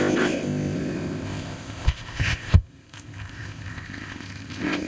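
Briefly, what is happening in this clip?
Dirt bike engine revving up and down while riding an off-road trail, with knocks and rattles from the bike over rough ground.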